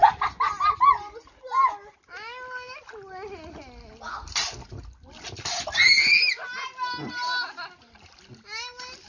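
Young children chattering, calling out and squealing while water splashes and sloshes around them in an inflatable paddling pool, with one loud high squeal about five and a half seconds in.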